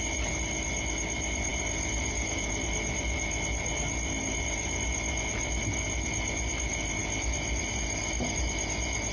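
A steady night chorus of crickets and other insects: a continuous high-pitched trill with a second, lower steady tone beneath it.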